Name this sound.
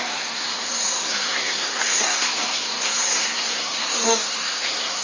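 insect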